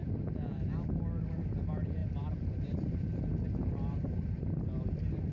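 Motorboat engine running steadily under way, with a low drone and wind buffeting the microphone.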